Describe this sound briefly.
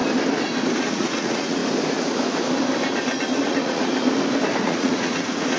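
Freight train tank cars rolling past: a steady, loud noise of steel wheels running on the rails, with clickety-clack over the rail joints.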